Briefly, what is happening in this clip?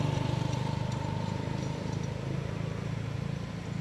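A vehicle engine running steadily as a low hum, slowly fading away.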